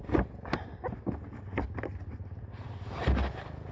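Knocks and rubbing from a person clambering over the side of a boat's hull, with a louder scrape about three seconds in, over the steady low hum of an idling engine.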